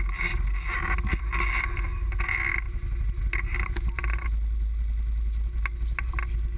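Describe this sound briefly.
ATV engine running under way along a dirt trail, with a constant low rumble.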